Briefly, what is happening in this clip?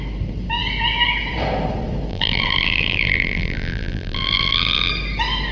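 Peregrine falcon nestlings, about 3½ weeks old, begging for food while being fed.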